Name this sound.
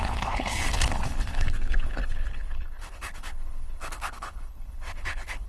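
pouring liquid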